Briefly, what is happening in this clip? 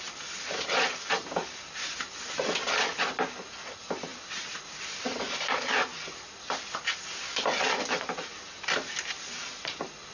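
Long thin wooden rolling pin (oklava) rolling out dough on a floured wooden board.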